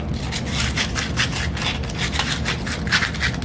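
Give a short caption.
Sandpaper worked with a wooden dowel against the inside of a short cut ring of ABS pipe, smoothing its cut edges: rapid rasping rubbing strokes.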